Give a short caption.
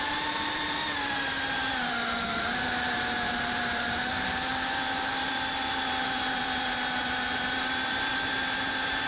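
FPV drone's brushless motors and propellers whining, over a steady hiss of rushing air.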